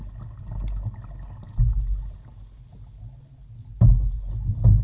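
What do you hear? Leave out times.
Kayak being paddled through a mangrove creek, heard from a bow-mounted camera: a steady low rumble of water and hull, broken by several sharp knocks and thumps from the paddle and hull.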